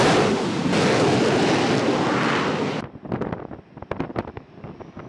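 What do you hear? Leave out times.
Carrier jet engines at high power on a flight deck, in several cut-together shots.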